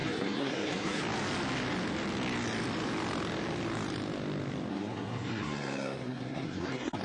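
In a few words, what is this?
racing motorcycle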